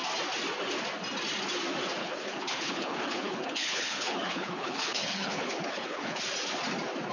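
Steady, loud clatter of metalworking machinery, with clinking of sheet-metal strips and scraps. The sound changes abruptly a few times.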